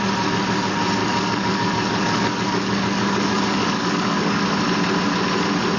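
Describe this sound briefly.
Subaru Justy's freshly rebuilt 1.2-litre three-cylinder engine idling steadily.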